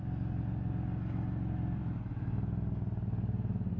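2003 Ford Windstar's 3.8-litre V6 engine running steadily at low revs, its note shifting slightly about halfway through.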